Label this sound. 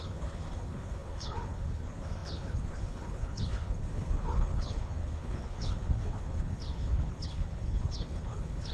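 goose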